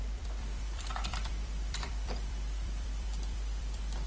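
Scattered keystrokes on a computer keyboard: a cluster of clicks about a second in, a couple more near the middle and a few faint ones later, over a steady low hum.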